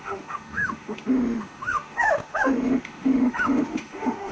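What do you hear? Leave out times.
Young puppies play-fighting, with short low growls again and again and many brief high squeals and yips mixed in.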